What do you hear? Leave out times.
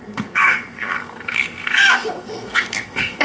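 Toddler laughing in about four separate high-pitched bursts, each falling in pitch.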